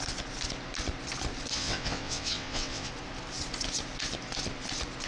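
Oracle cards being shuffled by hand: a run of quick, uneven snaps and rustles of the cards.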